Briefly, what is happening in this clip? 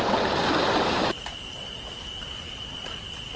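Nature ambience in spliced sections.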